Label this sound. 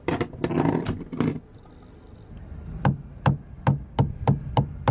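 mallet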